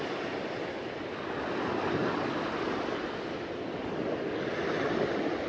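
Sea surf washing up onto a sandy beach: a steady rushing wash that swells and eases every few seconds as waves come in.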